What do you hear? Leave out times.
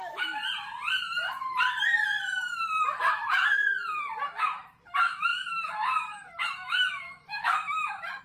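A dog howling: one long steady howl.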